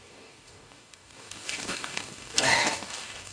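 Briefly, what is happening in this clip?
Bare hands scraping and pulling loose soil and small rock fragments out of a hole in a dirt bank.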